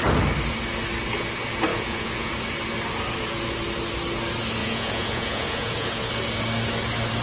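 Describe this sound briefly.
New York City subway car's two-note falling door chime.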